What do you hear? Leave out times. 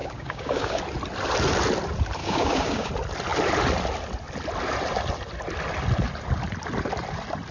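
Irregular swishing and splashing of water, with wind buffeting the microphone.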